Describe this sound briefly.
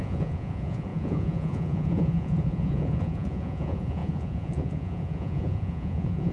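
Limited express electric train running on the line, heard from inside the carriage: a steady low rumble of wheels on rail.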